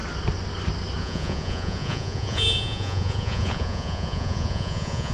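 4x4 vehicle engine running slowly with a steady low rumble, getting louder near the end. A short high-pitched tone sounds once about two and a half seconds in.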